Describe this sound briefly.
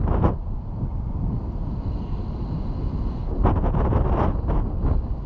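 Airflow buffeting the microphone of a pilot-mounted camera during a paraglider flight: a loud, steady rush with several brief stronger gusts.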